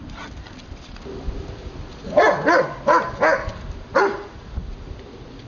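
Bouvier des Flandres puppy barking during rough play: a quick run of about five high-pitched barks starting about two seconds in.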